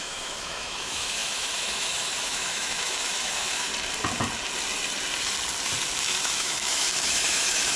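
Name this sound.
frying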